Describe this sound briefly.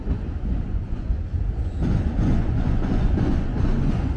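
CSX autorack freight train rolling past.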